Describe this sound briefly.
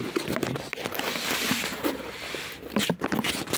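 Clear plastic doll-packaging tray crackling and crinkling as it is handled and pulled free of its cardboard box, a dense run of sharp clicks and rustles.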